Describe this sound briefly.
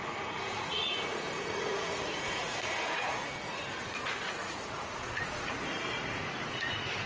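Rice being tipped into a large aluminium cooking pot and stirred with a long-handled metal skimmer, which clinks against the pot a few times.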